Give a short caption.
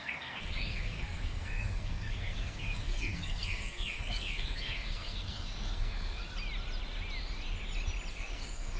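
Songbirds singing together, a steady chorus of many short chirps and trills.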